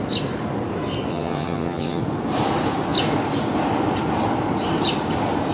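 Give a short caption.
Small birds chirping.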